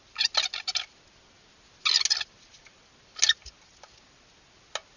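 Four short scratchy bursts of handling noise, the last a brief click, as wood glue is squeezed from a plastic bottle onto small wooden bowl pieces.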